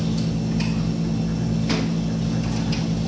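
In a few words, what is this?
hum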